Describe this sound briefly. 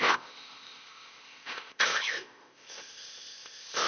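Snap-on air impact wrench spinning off a wheel's lug nuts.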